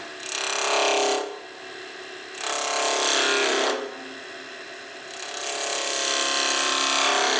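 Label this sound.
wood lathe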